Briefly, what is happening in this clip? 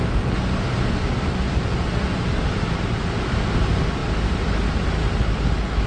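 Cessna 172's engine and propeller running steadily, heard inside the cockpit together with rushing air noise.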